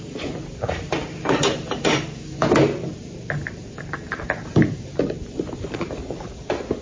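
Dishes and metal cutlery clinking and clattering in an irregular string of knocks, with a few louder ringing clinks about one to two and a half seconds in.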